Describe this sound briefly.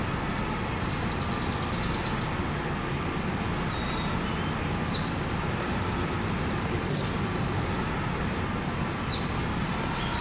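Outdoor background sound.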